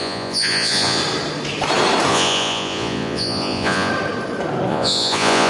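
Badminton doubles rally: rackets striking the shuttlecock and players' shoes squeaking in short bursts on the court floor, echoing in a large hall.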